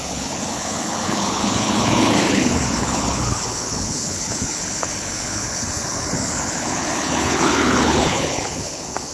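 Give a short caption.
Two cars drive past one after another.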